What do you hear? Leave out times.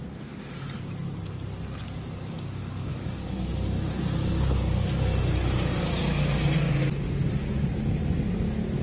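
A motor vehicle's engine drawing closer.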